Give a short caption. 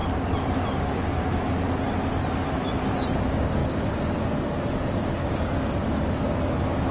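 Steady low machinery hum over even background noise.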